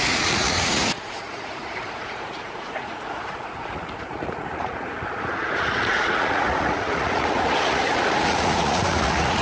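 Wind rushing on a phone microphone outdoors, with street noise. Loud for about the first second, then it cuts to a quieter hiss that slowly grows louder.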